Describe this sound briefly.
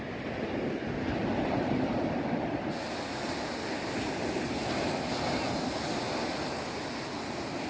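A motor vehicle engine running, its pitch rising as it speeds up.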